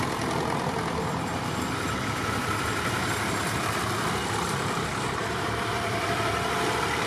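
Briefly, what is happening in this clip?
Tractors, vintage and modern, driving past one after another, their engines running steadily and swelling louder as each one comes close.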